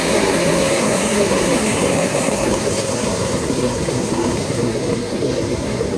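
Rain-swollen mountain stream rushing over rocks, a steady rush of water that slowly grows fainter.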